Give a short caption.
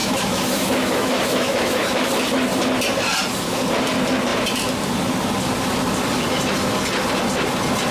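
Steady kitchen noise from a gas burner and extractor fan, with chicken pieces frying in an aluminium pot and a metal ladle clinking against the pot as they are stirred.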